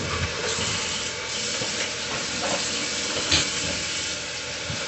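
Kitchen faucet running while turkey bacon is rinsed under it in the sink: a faint, steady hiss of water, with a small knock about three and a half seconds in.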